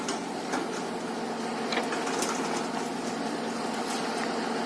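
A steady machine hum, with a few faint light ticks.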